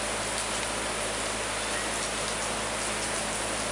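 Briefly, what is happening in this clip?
Steady simulated rain in a rain-test room, falling on a wet wooden slatted floor.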